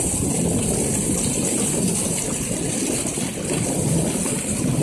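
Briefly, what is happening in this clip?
Steady rushing, rumbling noise of skijoring behind a dog team at speed: skis sliding over packed snow and wind on the microphone, rising and falling in loudness without a break.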